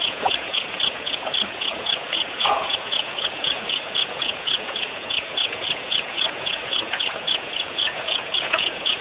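Crickets chirping at night in a steady, even rhythm of about four high chirps a second.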